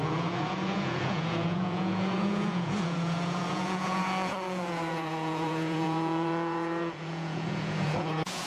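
Single-seater formula race car accelerating hard from the start line, its engine note climbing and dropping back with each quick upshift as it pulls away. About a second before the end the sound cuts abruptly to a race car engine heard further off, with more noise around it.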